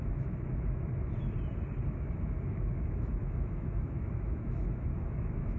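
Steady road noise inside a car's cabin cruising at highway speed: an even rumble of tyres on pavement and the running car, strongest in the low end.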